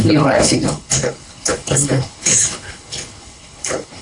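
A voice speaking for about a second, then quiet table sounds: a few faint short clicks and brief vocal noises.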